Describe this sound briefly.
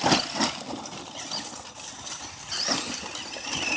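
Tamiya Blackfoot RC monster truck's electric motor whining as it revs up and down under throttle, with the tyres churning over gravel.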